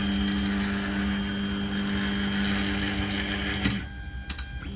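Delta 3D printer's stepper motors, run by non-silent stepper drivers, moving the carriages with a steady pitched hum and whine that stops abruptly about four seconds in. A few faint clicks follow.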